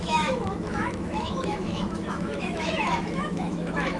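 Children's voices chattering and calling out in a train carriage, over the steady low hum of the moving train.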